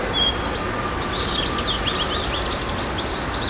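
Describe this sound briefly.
Varied tit calling, thin very high notes in short clusters.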